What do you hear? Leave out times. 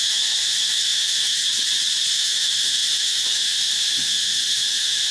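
Steady, high-pitched drone of a dense insect chorus, several buzzing layers holding one unchanging level.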